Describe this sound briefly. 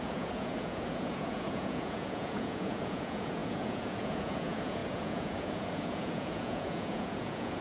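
Steady rush of the Alcantara River's flowing water in the gorge, an even, unbroken noise.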